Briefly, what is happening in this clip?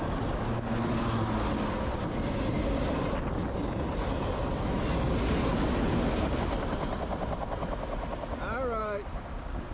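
Norfolk Southern freight train of autorack cars rolling past close by at speed: a loud, steady rumble and clatter of steel wheels on rail, with a few brief squeals.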